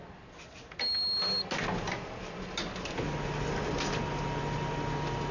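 Office photocopier: a short high beep about half a second in, a couple of mechanical clunks, then the machine running with a steady hum as it prints a sheet.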